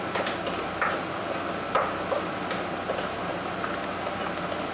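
A kitchen utensil tapping and scraping against the bowl and baking pan as coffee cake batter is emptied into the pan: light, irregular clicks and knocks, with a louder knock near the end.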